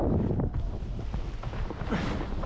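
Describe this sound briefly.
Paramotor engine and propeller running steadily in flight.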